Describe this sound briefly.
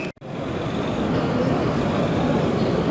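Steady hubbub of a busy exhibition hall, a dense din of many distant voices and background noise.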